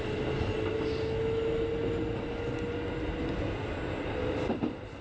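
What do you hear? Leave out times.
Keikyu 1500-series electric train running, heard from inside the driver's cab.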